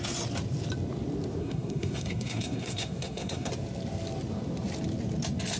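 Wood fire crackling inside a small folding steel wood stove: a run of scattered sharp pops and snaps over a soft rushing of flame, one pop standing out about three seconds in.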